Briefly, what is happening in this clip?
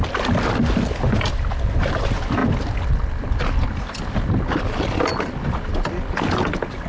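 Water slapping and splashing against a small boat's hull, with irregular knocks and bumps from the boat and its gear. A low rumble of wind buffets the microphone throughout.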